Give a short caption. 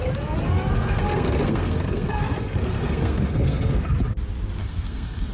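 Engine and road noise heard from inside a moving vehicle's cabin.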